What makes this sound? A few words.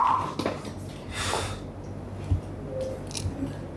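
breathing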